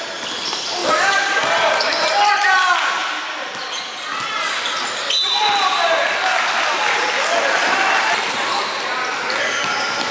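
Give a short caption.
Basketball dribbling on a gym floor during a game, with players and spectators talking and calling out, echoing in a large hall.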